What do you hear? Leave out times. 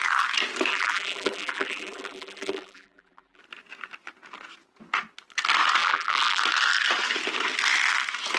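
Dry carved soap shapes and soap flakes crushed and crumbled by hand: dense crackling and crunching, in five stretches broken by short silences.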